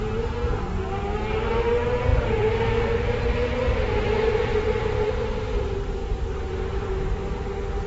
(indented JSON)
{
  "title": "Scarborough, UK - motorcycle road racing 2017 ... sidecars ...",
  "date": "2017-04-22 09:59:00",
  "description": "Sidecar practice ... Bob Smith Spring Cup ... Olivers Mount ... Scarborough ... open lavalier mics clipped to sandwich box ...",
  "latitude": "54.27",
  "longitude": "-0.41",
  "altitude": "147",
  "timezone": "Europe/London"
}